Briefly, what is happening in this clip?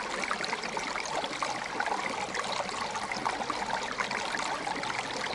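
Shallow creek water trickling steadily over rocks and stones, a continuous rush flecked with many small splashes.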